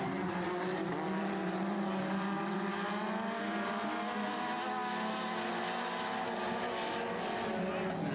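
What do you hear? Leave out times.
A pack of four-cylinder dirt-track race cars running laps, several engines at once, their pitch rising and falling together as they lift through the turns and accelerate down the straights.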